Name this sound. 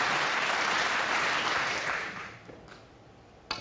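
snooker balls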